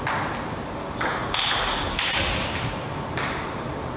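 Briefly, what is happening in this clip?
Table tennis rally.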